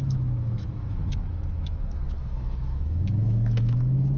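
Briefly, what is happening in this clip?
Dodge Charger R/T's 5.7-litre Hemi V8 exhaust heard from inside the cabin, its active exhaust valve held open in Track mode. The engine note falls through downshifts as the car slows.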